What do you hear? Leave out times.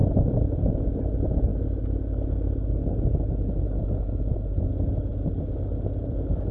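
Honda NC700's 670 cc parallel-twin engine running under steady throttle at low speed on a dirt track, with rattling and road noise from the rough surface.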